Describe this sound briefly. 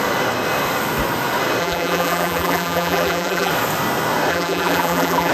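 Carpet agitator machine running as it is pushed over a shag rug, a steady, even rushing whir.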